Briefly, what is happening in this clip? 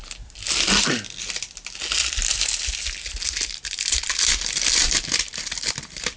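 Foil wrappers of Panini Prizm basketball card packs being torn open and crumpled by hand: bursts of crinkling and tearing with short lulls between them and a few soft thuds.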